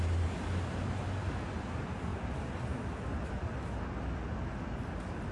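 Steady outdoor city background noise of distant traffic, with a low rumble that fades out about half a second in.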